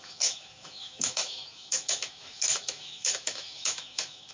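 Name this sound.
plastic packaging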